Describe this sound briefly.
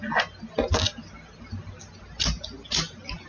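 A few sharp clicks and taps from a lighter being flicked to light a small pipe and from the pipe being handled.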